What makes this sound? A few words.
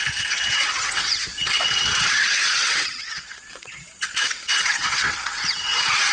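RC truck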